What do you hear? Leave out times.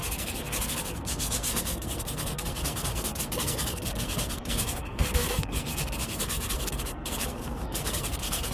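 Art tools scratching and rubbing on sketchbook paper in quick, irregular strokes, a choppy run of stroke sounds broken by several abrupt cut-outs.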